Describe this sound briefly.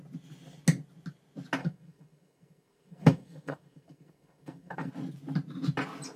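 Plastic clicks and knocks from a seatbelt retractor reel being handled, with a metal pick prying and scraping at its plastic cover. Single sharp clicks come now and then.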